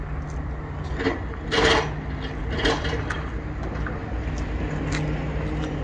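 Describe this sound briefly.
LIFTEX 18ET-S semi-electric pallet truck's electric motor humming steadily.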